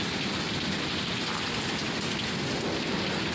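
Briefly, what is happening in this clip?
Heavy downpour of rain, a dense steady hiss of water falling and splashing on surfaces.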